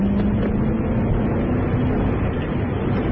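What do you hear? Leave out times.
Steady, loud roar of a large propylene tank-car fire burning after the explosion, heard through a police car's radio-band microphone.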